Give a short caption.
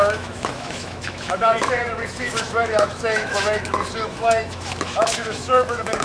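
Pickleball paddles striking a hard plastic ball in a rally, sharp pops coming at irregular intervals, over the chatter of spectators' voices.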